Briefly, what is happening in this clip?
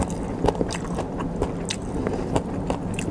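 Close-miked chewing and biting of papaya salad and rice noodles, with many short crisp crunches.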